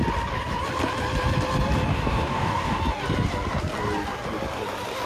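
Electric radio-controlled sport hydroplane boats running laps on the water, their motors and propellers giving a steady whine.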